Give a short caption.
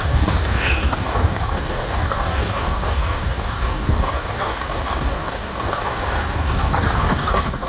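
Wind rumbling on the microphone while skiing downhill, with skis hissing and scraping over the snow, a couple of sharper scrapes late on.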